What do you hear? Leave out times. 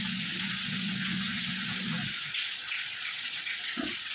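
Chicken kabab pieces deep-frying in a kadai of hot oil: a steady sizzle, without spattering.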